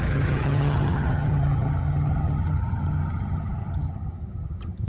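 A motor vehicle's engine running close by: a steady low drone that swells, then fades and cuts off about four seconds in.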